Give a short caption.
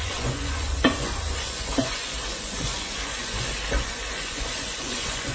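Wooden spoon stirring bulgur wheat in a pot on the stove over a steady sizzle, with a few knocks of the spoon against the pot.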